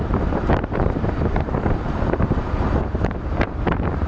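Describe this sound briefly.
1966 Chevrolet pickup truck on the move, heard from the open bed: engine and road rumble with wind buffeting the microphone and frequent knocks and rattles.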